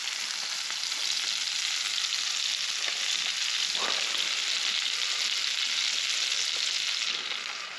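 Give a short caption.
Food sizzling and frying in a hot pan: a dense steady hiss with scattered sharp pops and crackles.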